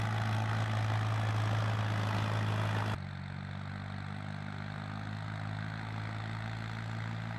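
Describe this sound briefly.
New Holland 3630 tractor's three-cylinder diesel engine running steadily under load as it pulls two trolleys laden with sugarcane, a low, even drone.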